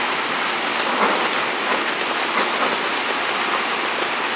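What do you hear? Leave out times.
Steady rain falling and pattering on surfaces, with a few sharper drops landing now and then.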